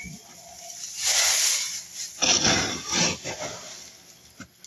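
Clumping cat litter being raked and scooped by hand in a litter box: dry granules hissing and scraping. There are two bursts, one about a second in and a longer one starting around two and a half seconds in.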